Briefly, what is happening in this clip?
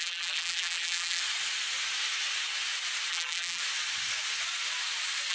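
Steam locomotive No. 4, a 2-6-4 tank engine, hissing steadily as steam escapes.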